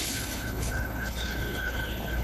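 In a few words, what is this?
truck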